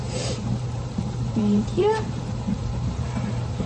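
Corn frying down in butter in a skillet, a faint steady sizzle over a low hum, with a short voice about halfway through.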